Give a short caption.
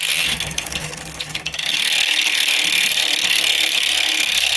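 Bicycle drivetrain turning on a work stand: chain running over the rear cassette through a modified rear derailleur.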